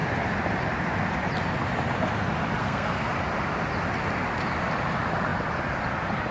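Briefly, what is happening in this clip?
Steady hum of road traffic.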